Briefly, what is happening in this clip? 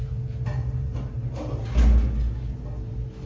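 A few short knocks or scrapes of handling.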